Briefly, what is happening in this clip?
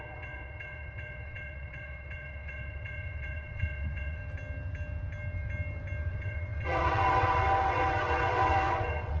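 CN SD75I 5701's Nathan K3H three-chime air horn blowing the grade-crossing signal, long, long, short, long, over the rising rumble of the approaching freight.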